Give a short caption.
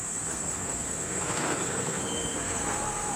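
Outdoor ambience of a steady high-pitched insect drone.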